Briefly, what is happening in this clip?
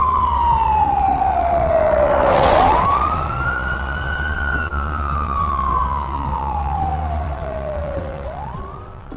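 Police siren wailing.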